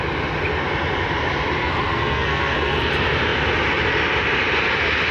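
An airliner's engines, a steady rushing noise with a low rumble that grows gradually louder.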